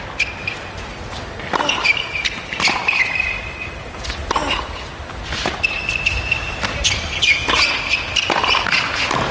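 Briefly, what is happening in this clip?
Tennis ball being struck and bouncing, with short high squeaks of tennis shoes on a hard court as the players move during a rally.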